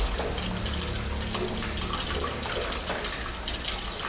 Bürgergasse, Graz, Austria - esc-rain-resonance-060819 14h20
Steady medium-frequency rain is falling onto eaves and metal gutters in the courtyard of Palais Trautmansdorff, in front of esc media art lab. Water running in the floor gutter makes bubbly sounds and produces a particular strong tubular resonance.